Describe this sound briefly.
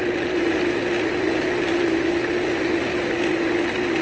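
Wood lathe running with a steady hum while a hand-held turning tool cuts into a spinning piece of cherry wood.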